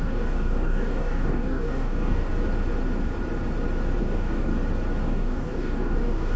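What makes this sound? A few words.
car engine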